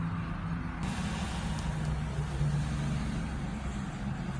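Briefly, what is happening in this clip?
Road traffic passing on a multi-lane street: a steady run of engine and tyre noise.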